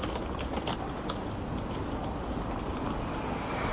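City street ambience: a steady low rumble of traffic, with wind on the microphone and a few faint ticks in the first second and a half.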